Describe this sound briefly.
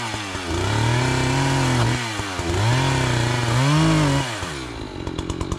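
Gasoline chainsaw revving up and down several times.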